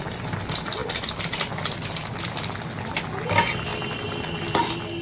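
Maggi noodles simmering in a thin vegetable gravy in a kadai, the liquid bubbling with a steady stream of small pops and crackles.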